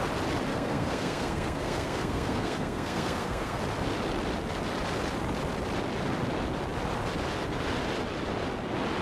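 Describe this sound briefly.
Steady, loud rush of wind over the onboard camera's microphone on a foam RC model plane in flight.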